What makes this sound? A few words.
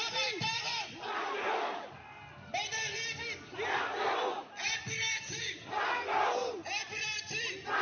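crowd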